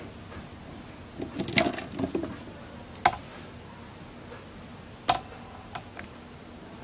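Wires and a plastic connector handled on a TV circuit board: a brief cluster of small rustles and knocks, then two sharp clicks about two seconds apart and a lighter tick after them.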